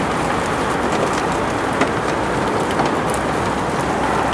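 Steady rain falling: an even hiss with a few faint sharper ticks of drops.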